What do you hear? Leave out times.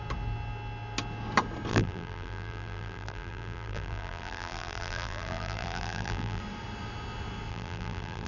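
Helicopter turbine engines winding down on the ground, the whine falling in pitch.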